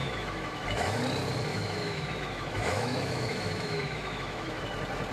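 7.3 L Powerstroke V8 turbo-diesel revved three times with the vehicle standing, heard at the tailpipe. A faint turbo whistle rises and falls with each rev. It comes from the stock turbo rebuilt with balanced KC Turbo internals, which the owner says makes the turbo a little more audible.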